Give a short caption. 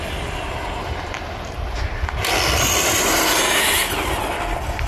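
ECX AMP MT 1/10-scale 2WD RC truck driving, its electric motor whining up and down in pitch as it speeds up and slows, tyres scrubbing on concrete and snow.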